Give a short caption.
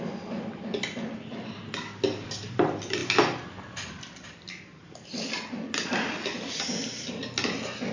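Spoons and forks clinking and scraping against ceramic soup bowls while noodle soup is eaten close to the microphone, with sipping and slurping of the broth between the clinks.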